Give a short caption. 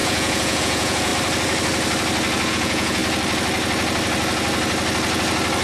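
A large band sawmill running steadily, its band blade sawing through a hardwood log, with a constant machine hum and hiss.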